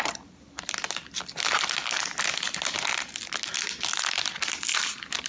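Foil-lined Pocky snack bag crinkling as it is handled and opened, in dense crackles. One sharp, louder crackle comes about five seconds in.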